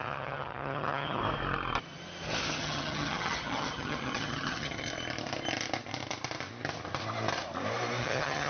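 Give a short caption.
Rally car engine revving hard and climbing through the gears as the car approaches and passes, its pitch rising and dropping back at each shift.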